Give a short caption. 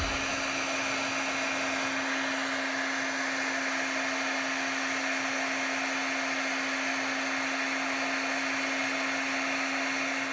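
Heat gun blowing steadily: an even rushing of air with a low steady hum from its fan motor, shrinking heat-shrink tubing on a freshly soldered T-plug battery connector.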